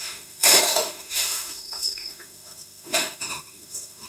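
A metal spoon clinking against an oyster shell on a glass plate while scooping out raw oyster: one sharp clink about half a second in, then a few softer knocks and scrapes.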